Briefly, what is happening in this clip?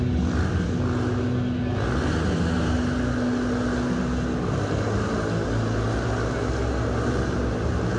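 Motorcycle engines running hard and steady inside a steel-mesh globe of death.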